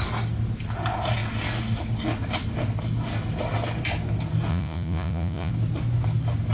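Chopsticks cutting into and tapping against crumb-coated fried cakes in a ceramic bowl, with a few sharp clicks among softer scraping and handling noises, and a bite into the crisp crust near the end. A steady low hum sits underneath.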